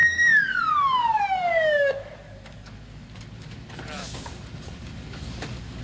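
A ZIL fire engine's siren wailing: it peaks just after the start, glides down in pitch for about a second and a half, and cuts off abruptly about one and a half seconds in. After it the truck's engine runs steadily at a lower level.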